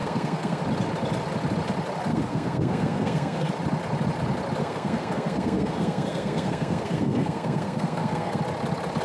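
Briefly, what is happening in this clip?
Engine of a vintage cable-operated crawler face shovel running steadily as the machine slews and digs sand, with a steady whine over it and a few sharp clanks.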